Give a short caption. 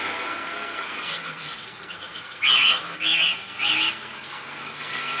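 A car driving by, a steady hum of engine and tyres.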